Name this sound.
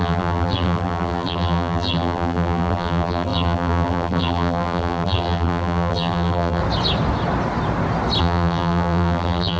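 bird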